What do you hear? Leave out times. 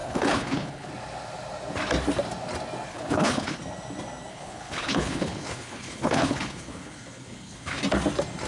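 Klippenstein automatic corrugated tray former cycling.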